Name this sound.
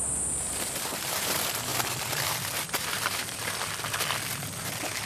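aluminium foil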